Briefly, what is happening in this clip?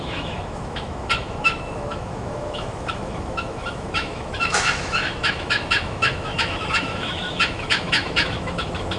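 Guinea fowl calling.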